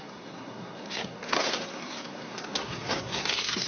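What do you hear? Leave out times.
Dry palmetto fronds and brush rustling and crackling as someone pushes through dense scrub on foot, in irregular bursts several times.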